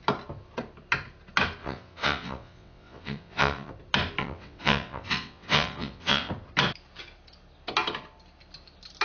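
Hammer striking the steel lower mount of a coilover strut: a run of sharp metallic blows about two to three a second, with a short pause about six and a half seconds in, as the strut is knocked into line for its lower bolt.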